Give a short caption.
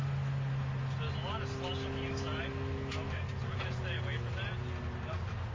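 Race car engine heard inside its caged cabin while being driven on the ice. Its pitch climbs under throttle and drops back several times as the driver lifts and shifts.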